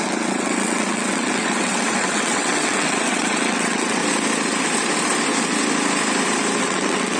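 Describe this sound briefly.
Sonalika DI 35 tractor's diesel engine running steadily under load, belt-driving a crop thresher as stalks are fed in and chaff is blown out. The combined engine and thresher noise holds as a steady low drone with little change.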